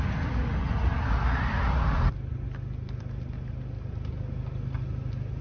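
Engine and road noise inside a moving car, which cuts off abruptly about two seconds in, giving way to a quieter, steady low hum.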